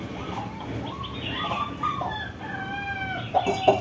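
A rooster crowing faintly: a few short calls, then one long crow of about two seconds in the second half that ends slightly falling. A few faint knocks near the end.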